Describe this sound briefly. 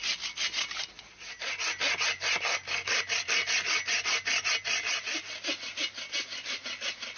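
Bow saw cutting through a log in fast, steady back-and-forth strokes.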